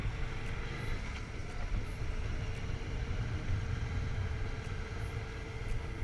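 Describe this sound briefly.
Yamaha MT-07 motorcycle's parallel-twin engine running while riding, under a heavy rumble of wind on the microphone.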